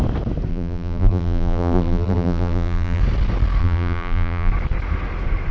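Wind buffeting an outdoor camera microphone, a loud steady rumble, with a fainter higher hum rising in the background from about two and a half seconds in and fading before the end.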